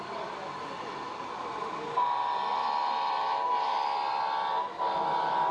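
Truck air horn played through an RC model truck's sound-module speaker: one long blast of about two and a half seconds, a brief break, then a shorter blast.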